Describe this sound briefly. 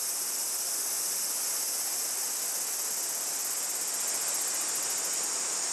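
Steak sizzling on an extra-thick black-iron griddle plate: a loud, steady hiss that shifts abruptly a few times.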